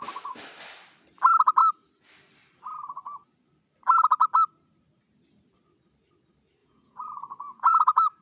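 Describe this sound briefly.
Zebra dove (Javanese perkutut) cooing.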